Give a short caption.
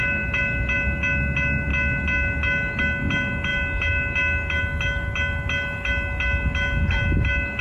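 Freight train of covered hopper cars rolling past: a steady low rumble of steel wheels on rail.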